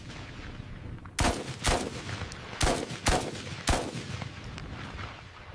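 Rifle gunfire: six single shots at uneven intervals of about half a second to a second and a half, each followed by a rolling echo.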